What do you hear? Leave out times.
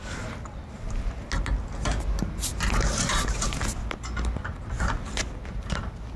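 Ring-necked parrot's beak biting and tearing into a green chilli: irregular sharp clicks and crunching crackles.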